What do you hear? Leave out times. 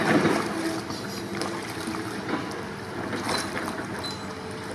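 Paddle blades of a surfski dipping and splashing in calm water, stroke after stroke, with wind on the microphone. Under it runs a steady low droning hum whose pitch shifts now and then.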